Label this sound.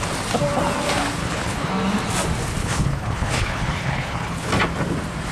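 farm animals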